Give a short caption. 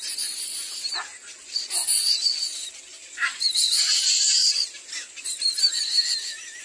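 Little egret chicks calling from the nest: high, short chirps and brief downward squeaks, repeated irregularly.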